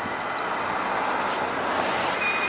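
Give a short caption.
Inline skate wheels rolling on asphalt, a steady rolling noise that grows slowly louder as a skater nears, with a thin steady high whine under it.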